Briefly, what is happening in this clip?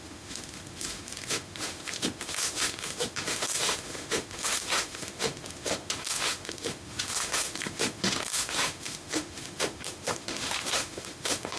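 Hands kneading, squeezing and pressing a thick slime mixed with crushed makeup and glitter.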